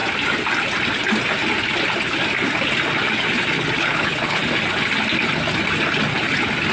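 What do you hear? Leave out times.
Water pouring steadily from an inlet pipe and splashing into a small koi pond.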